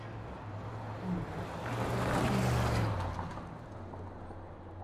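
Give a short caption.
A car speeding past on a highway.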